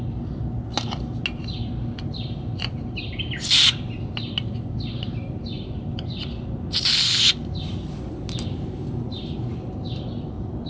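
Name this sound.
spray can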